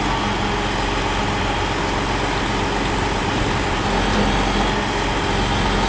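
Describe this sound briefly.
Log truck's diesel engine running steadily while it powers the knuckleboom log loader, with a few low thumps from the loader handling logs.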